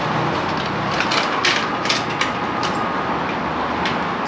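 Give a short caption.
Metal taiyaki irons clicking and clacking as they are worked on the griddle.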